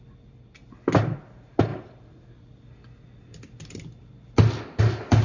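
Sharp hammer taps on a steel handbrake lever laid on a wooden block while a brake pad is fitted onto the lever: about six knocks with light clicks between them, and three close together near the end.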